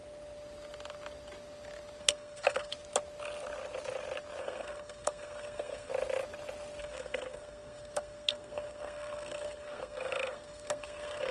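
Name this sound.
cloth wiping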